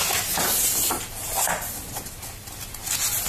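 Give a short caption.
Magazine pages being turned and handled: soft, irregular paper rustles and light flicks.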